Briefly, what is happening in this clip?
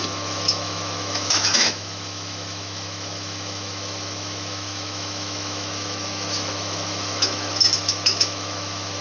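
Metal lathe: scattered clicks and knocks as the three-jaw chuck and its small workpiece are handled by hand.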